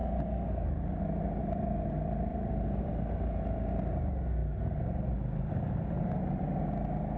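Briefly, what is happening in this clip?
Quad bike (ATV) engine running steadily, heard from the rider's seat on a muddy trail.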